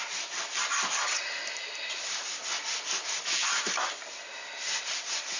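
Chef's knife slicing raw pork into strips, the blade drawing through the meat and scraping on a plastic cutting board. There are a few separate strokes, the loudest about three and a half seconds in.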